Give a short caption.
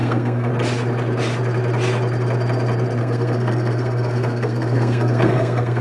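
Drill press with a 1/4-inch hollow mortising chisel attachment running with a steady hum. Intermittent knocks and scraping come as the chisel is plunged into an oak post to cut a mortise.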